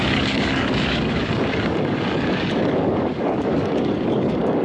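Two Boeing Stearman biplanes flying past, their radial engines and propellers running steadily. The sound turns duller after about three seconds as the higher part fades.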